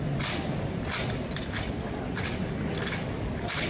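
Rifle drill by a drill team: about half a dozen sharp, short clacks of hands and rifles at irregular spacing, over a low steady rumble of the arena.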